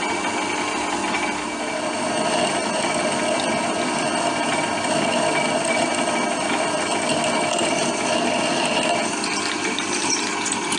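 Metal lathe running while a twist drill held in the tailstock chuck bores into the end of a spinning stainless steel rod: a steady motor hum with the scratch of the cut, and one sharp click about seven and a half seconds in.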